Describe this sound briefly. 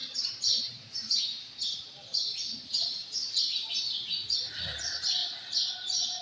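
Many small birds chirping rapidly and continuously in a dense chorus of high, quick notes.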